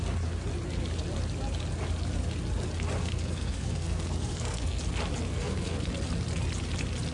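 Water pouring from an overhead pipe onto a wet wooden cutting board, a steady splashing patter, with a low steady hum underneath.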